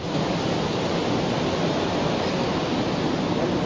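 Steady rushing noise of river water flowing past the concrete piers and gates of an irrigation barrage.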